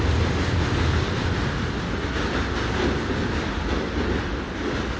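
Two coupled TGV Réseau high-speed electric trainsets pulling out of the station. A steady rumble of the train running over the rails slowly fades as it draws away.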